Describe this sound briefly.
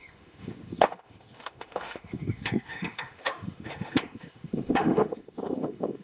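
Steel C-clamp on a car's front brake caliper being backed off after pushing the caliper piston in: irregular metal clicks, knocks and rattles as the clamp screw is turned and the clamp shifts against the caliper.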